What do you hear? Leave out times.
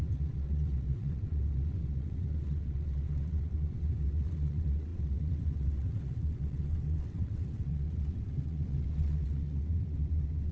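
Loud, steady low rumble inside a jet airliner's cabin during the takeoff roll: engines at takeoff thrust and the wheels running down the runway.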